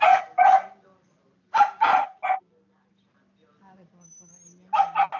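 A dog barking in three quick runs: three barks, then three more, then a rapid four.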